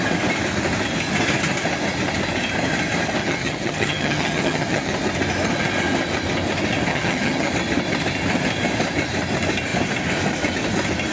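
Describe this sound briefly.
Freight train of tank cars and open gondola cars rolling steadily past, steel wheels clacking over the rail joints.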